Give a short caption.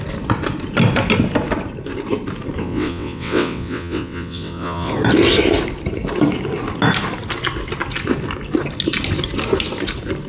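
Eating utensils clicking and scraping against bowls and a pot of kimchi stew, in irregular clinks, with wet slurping and mouth sounds in between.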